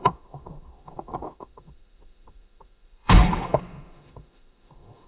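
A single shotgun shot at a flying dove, about three seconds in, very loud with a short ringing tail. Before it, a sharp click and some light rustling and crackling.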